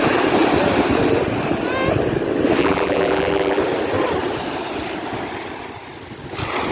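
Sea waves breaking and washing up the shore. The surf eases about six seconds in, then a new wave rushes in near the end.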